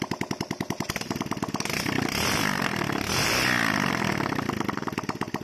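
Chinese-made Honda Dream-type single-cylinder four-stroke motorcycle engine running freely after starting at a touch, idling with a rapid, even popping beat. A little past half a second in, it revs up, holds the higher speed for about three seconds, then drops back to idle.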